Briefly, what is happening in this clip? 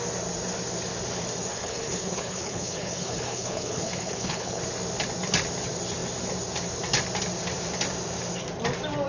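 A kitchen knife chops leafy greens on the counter with scattered sharp clicks.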